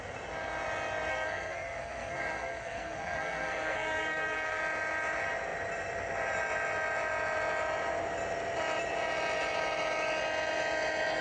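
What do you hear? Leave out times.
Horn of a sound-equipped HO-scale model diesel locomotive blowing a chord in a series of about five blasts, some long. After the last blast, a steady rumble and hiss of the locomotive running carries on.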